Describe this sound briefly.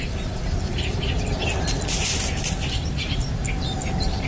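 Birds chirping in short, scattered calls over a steady low rumble of wind on the microphone.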